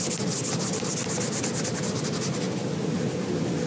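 Quick rubbing strokes on an iPad's touchscreen as work is erased, a few short scratches in the first second, fading out by about halfway to faint room tone.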